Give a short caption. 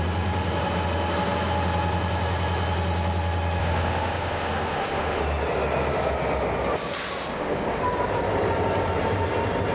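EMD GP35 diesel locomotives, turbocharged V16 engines, passing close under power with a deep steady drone and a high whine that dips and rises in pitch.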